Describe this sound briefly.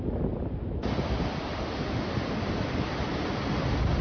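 Ocean surf breaking and washing in shallow water, with wind rumbling on the microphone.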